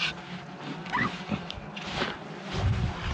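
Water splashing and sloshing in short bursts as a metal bank stick is worked into the lakebed beside an inflatable boat, with a brief squeak about a second in and low knocks and rumbles near the end.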